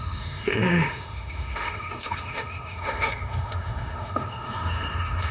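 A person's short voiced exclamation about a second in, followed by faint scattered ticks and rustles.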